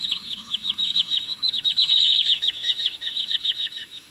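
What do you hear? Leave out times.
Wood sandpiper calling.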